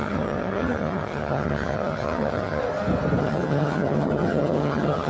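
Snowmobile engine running steadily at high revs as the sled skims across open water. Wind buffets the microphone from about two and a half seconds in for roughly two seconds.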